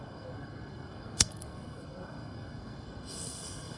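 A single sharp click about one and a half seconds in, then a short soft hiss near the end, over a steady faint background hiss.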